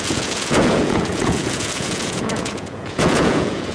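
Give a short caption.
Heron Cake 456 firework cake box (a 178-shot compound cake, up to 30 mm calibre) firing in a continuous sequence: shot after shot of aerial bursts with dense crackle between them.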